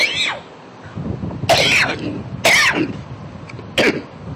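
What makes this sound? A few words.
cough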